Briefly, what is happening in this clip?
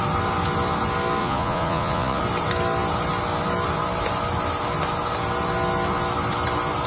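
Steady electrical hum with a few faint, light clicks scattered through it, from a small driver turning a 5.5 mm sensor bolt by hand.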